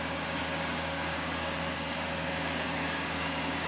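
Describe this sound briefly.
Towable air compressor's diesel engine running steadily at a constant speed: a deep, even hum with a few fixed tones above it, unchanging in loudness.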